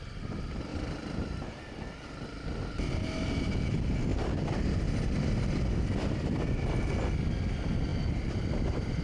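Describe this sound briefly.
Honda CRF250 Rally's single-cylinder engine running under way, with wind rushing over the camera microphone.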